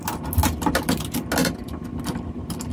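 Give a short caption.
Wire harnesses and small cable connectors being unplugged and pulled from the metal chassis and circuit board of a 30-inch Apple Cinema Display. The sound is irregular small clicks and light rustles, with no steady rhythm.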